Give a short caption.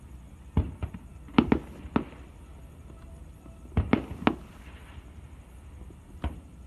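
Aerial firework shells bursting in an irregular series of sharp bangs, some coming in quick pairs, with faint crackling between them.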